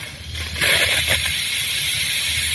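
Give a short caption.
Aerosol throttle-body/fuel-injection cleaner spraying in two long hisses.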